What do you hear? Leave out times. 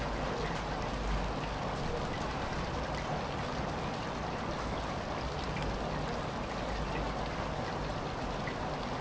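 Light rain falling: a steady, even pitter-patter with single drops standing out here and there.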